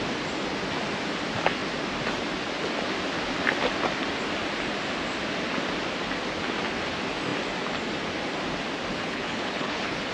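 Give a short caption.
Rushing water of a mountain stream's rapids, a steady hiss, with a few faint clicks here and there.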